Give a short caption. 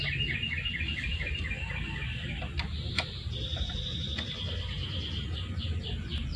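A bird singing: quick repeated chirps.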